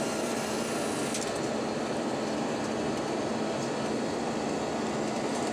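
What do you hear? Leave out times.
Cabin noise of an Airbus A320 climbing after takeoff: the jet engines running at climb power heard from inside, a steady rushing noise with a faint hum underneath.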